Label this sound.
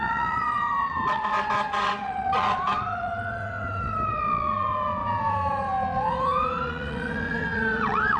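fire truck siren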